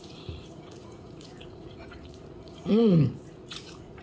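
Small wet mouth clicks and smacks from eating rice and beans by hand. About three seconds in comes a short hummed "mmm" of enjoyment that rises and falls in pitch.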